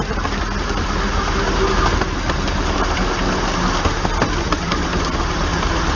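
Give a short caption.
15-inch-gauge steam locomotive under way, heard close up from a microphone mounted on its own pipework: a steady, loud mix of mechanical rattle, wheel-on-rail noise and hiss.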